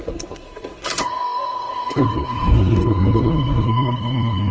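1988 Chevrolet pickup's engine being started from the cab: a steady high warning tone comes on about a second in, then a click just after two seconds, and the engine catches and settles into a steady idle. The engine is running with no drive belt fitted.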